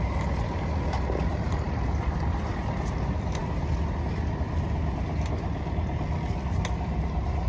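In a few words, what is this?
boat engine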